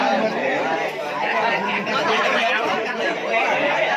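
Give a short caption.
A group of people talking at once around a table: overlapping conversation with no single clear speaker.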